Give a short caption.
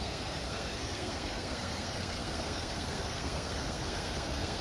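A large waterfall pouring over rock ledges: a steady, even rushing noise that does not change.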